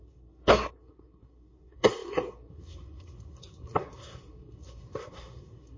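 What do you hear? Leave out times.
Kitchen knife chopping vegetables on a wooden cutting board: irregular sharp knocks of the blade striking the board, singly and in short quick runs.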